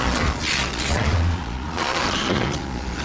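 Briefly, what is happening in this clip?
Handling noises of a foam RC model airplane: plastic and foam parts rubbing, scraping and knocking in a string of short sounds as the nose cowl is fitted back on.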